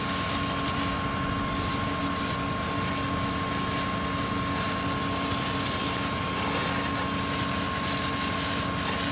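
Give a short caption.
Fire engine's engine and water pump running steadily, a constant hum with a high whine, over the hiss of hose water spray.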